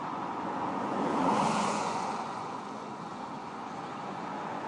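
A road vehicle passing close by: its tyre and engine noise swells to a peak about one and a half seconds in and fades, and another begins to approach near the end.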